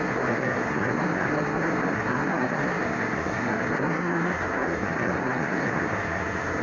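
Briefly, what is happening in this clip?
Steady drone of an RC plane's motor and propeller mixed with wind rush, heard through a small camera riding on the plane in flight.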